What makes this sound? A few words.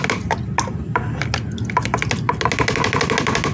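net in water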